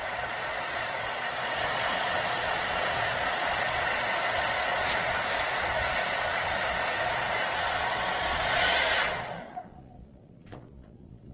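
Handheld hair dryer blowing steadily while it dries wet chalk paste on a transfer. Near the end it briefly gets louder as it is turned up, then it is switched off about nine and a half seconds in.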